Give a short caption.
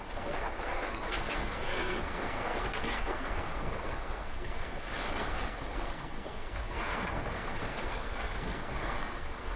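Water rushing and splashing along a sailboat's hull in choppy water, with wind buffeting the microphone.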